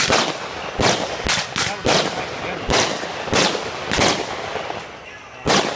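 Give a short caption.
Aerial fireworks bursting overhead.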